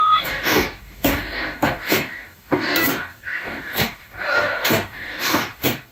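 A woman's quick, effortful breathing, faint puffs about two a second, as she holds a plank and taps her shoulders.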